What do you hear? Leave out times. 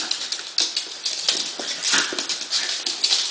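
Two puppies play-fighting on a wooden floor: a busy run of clicks and scrabbling from claws and paws.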